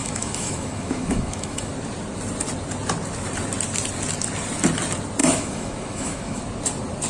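Clear plastic storage drawers being pulled open and handled, with soft scattered taps and rustles and one sharp click about five and a half seconds in.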